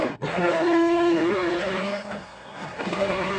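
Electric hand blender motor running with a steady whine, puréeing chopped tomatoes and coriander in a plastic jug. It breaks off for an instant just under half a second in, and about halfway through it winds down and speeds back up.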